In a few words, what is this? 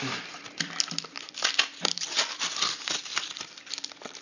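blister pack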